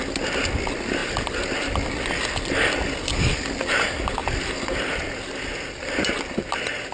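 Mountain bike rolling fast down a dry dirt trail: a steady rush of tyres on dirt and leaf litter, broken by frequent sharp clicks and rattles of the bike over bumps, one louder knock near the end.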